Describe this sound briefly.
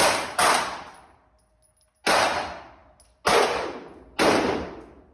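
Pistol shots on an indoor range.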